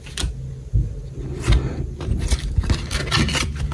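Trading cards being slid off a hand-held stack and flipped by hand: a few short, soft paper scrapes and flicks at uneven intervals, the loudest a little after three seconds in.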